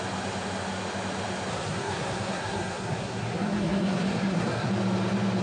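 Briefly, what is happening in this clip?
Miele Automatic 416 front-loading washing machine running with a steady electric hum.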